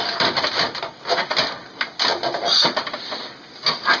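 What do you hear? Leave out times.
Dynex power supply being pushed and worked into the power-supply bay of a Dell desktop case by hand: irregular knocks, clicks and scrapes of the metal unit against the sheet-metal case and its plastic parts as it is jostled into place.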